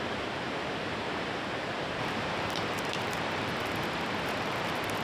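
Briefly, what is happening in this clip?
Steady rush of a river flowing, with a scattering of short, sharp clicks and pops over it.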